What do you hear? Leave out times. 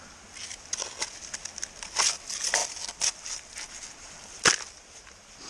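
Rocks and gravel scraping and clattering as creek-bank gravel is dug out by hand, in irregular clicks and knocks.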